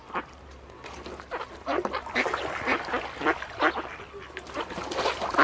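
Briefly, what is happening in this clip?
A flock of mallard ducks quacking, with many short calls overlapping in irregular busy bursts.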